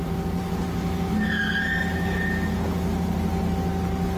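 Okuma Captain L470 CNC turning center idling under power: a steady electrical and mechanical hum made up of several steady low tones. About one and a half seconds in, a brief high squeak lasts about a second.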